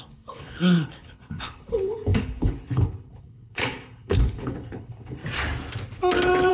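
A dog panting and moving about, with a few knocks of a door and its latch around the middle. Near the end comes a short, steady ringing tone.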